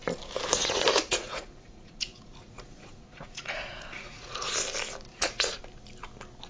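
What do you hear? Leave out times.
Biting into and chewing a whole peeled pineapple with no hands, close to the microphone: crunching bites and chewing of the fibrous flesh, coming at irregular intervals.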